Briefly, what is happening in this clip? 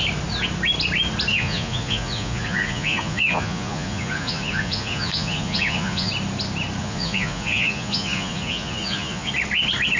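Red-whiskered bulbuls calling in quick, short chirps, clustered and repeated throughout.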